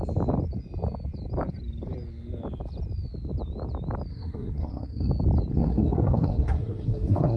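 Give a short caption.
Gusty wind buffeting the microphone.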